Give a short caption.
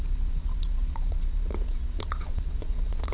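Close-miked biting and crunching of edible-clay pieces dipped in a thick clay paste, with scattered sharp crunches and wet chewing.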